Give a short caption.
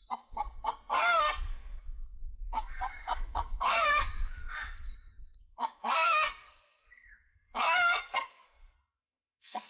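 Chicken alarm call.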